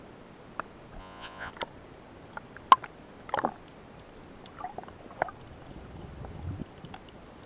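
Scattered muffled clicks and knocks of spearfishing gear heard underwater through a camera housing, with one sharp loud click about three seconds in and a brief low rumble near the end.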